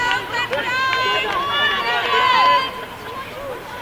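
Several high-pitched voices shouting and calling out over one another across a sports field, loudest for the first three seconds and dropping off after that.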